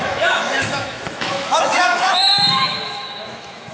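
A football kicked and banging against the boards of an indoor five-a-side pitch, with a few sharp impacts near the start and again about one and a half seconds in, among players' shouts.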